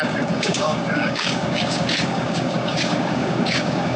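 Steady low outdoor hum, like distant vehicles, with a few short light clicks and taps scattered through it.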